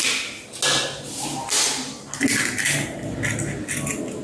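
Raw eggshells being cracked with a kitchen knife: a series of sharp taps and cracks, about five or six in all, with a short gap between them.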